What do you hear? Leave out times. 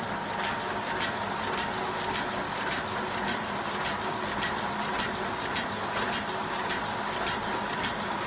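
Heidelberg GTO 46 offset printing press running and printing sheets.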